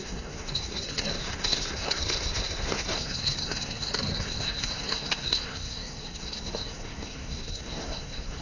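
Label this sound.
insects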